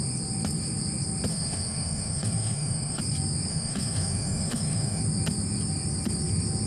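Crickets chirring in a steady, continuous chorus at two high pitches. A soft click comes about every three-quarters of a second.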